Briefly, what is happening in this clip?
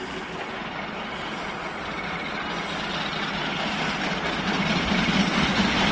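Stanier Black Five steam locomotive 45212 approaching at speed.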